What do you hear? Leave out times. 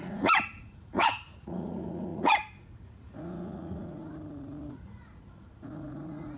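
Small Chihuahua-type puppy barking at a cat.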